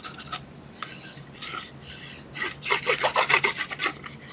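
Cardstock being rubbed and slid by hand on a craft table, light scuffs at first, then a quick run of scraping rub strokes about halfway through.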